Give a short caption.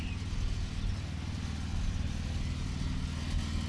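An engine idling steadily with a low hum.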